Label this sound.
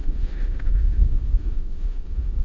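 cat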